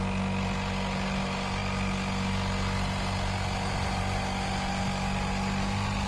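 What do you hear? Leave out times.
Motorcycle engine running steadily.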